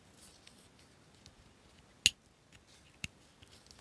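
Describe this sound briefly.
Small side-cutting nippers snipping photo-etched metal parts off their fret.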